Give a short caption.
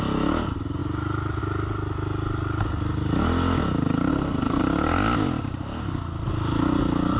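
Honda TRX450ER sport ATV's 449 cc single-cylinder four-stroke engine running under throttle, its pitch rising and falling as it revs up and eases off, with clattering knocks from the machine over rough ground.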